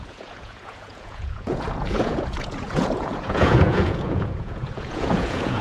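A kayak coming ashore on a shell beach: low wind at first, then irregular rough swishes and scrapes of water and hull, with one sharp knock near the end.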